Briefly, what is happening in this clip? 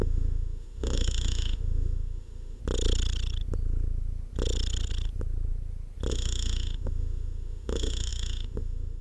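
Domestic cat purring steadily.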